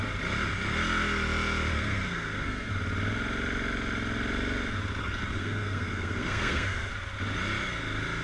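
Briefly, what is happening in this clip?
Adventure motorcycle engine under way on a sandy dirt track, its note rising and falling repeatedly as the throttle is worked.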